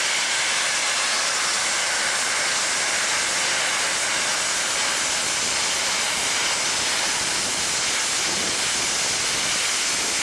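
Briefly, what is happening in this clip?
Steam locomotive No. 71000 blowing steam from its open cylinder drain cocks: a loud, steady hiss.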